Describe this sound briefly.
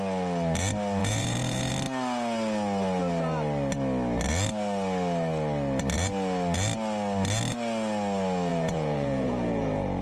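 Yamaha RX100's two-stroke single-cylinder engine on its stock exhaust, revved hard again and again. Each throttle blip climbs quickly and falls back, more than a dozen times.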